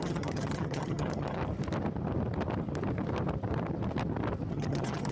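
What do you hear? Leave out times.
Wind buffeting the microphone of a handlebar-mounted camera on a road bike moving at speed: a loud, rough, steady rush full of short crackles.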